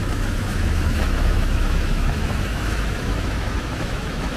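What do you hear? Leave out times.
Rainy city street traffic: a vehicle passes on wet pavement.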